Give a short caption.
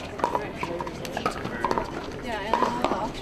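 Murmur of voices talking, with scattered sharp pops of pickleball paddles hitting plastic balls on neighbouring courts.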